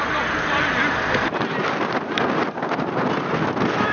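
Wind buffeting the microphone, with players' distant shouts. The background changes abruptly about one and a half seconds in, and rough gusty noise follows.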